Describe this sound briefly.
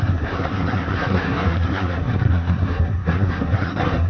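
Motorcycle cruising at freeway speed, heard from a camera mounted on the bike: steady wind noise on the microphone over a low drone of engine and road noise.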